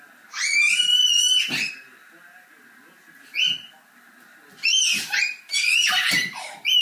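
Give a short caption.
Young children squealing in play.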